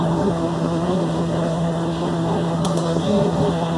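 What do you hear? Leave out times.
Steady room noise with a constant low electrical hum and a few faint clicks.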